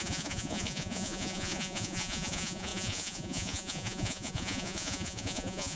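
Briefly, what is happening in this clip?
Bonfire of freshly pruned olive branches burning in tall flames, the leafy twigs crackling densely and continuously.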